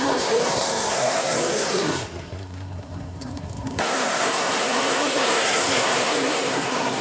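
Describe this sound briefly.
Drag cars' engines at high revs: a burnout with the revs held, wavering and rising again.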